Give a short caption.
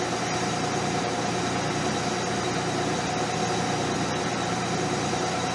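Metal lathe running, turning a small part held in a 5C collet with a carbide insert tool: a steady machine hum with a constant whine.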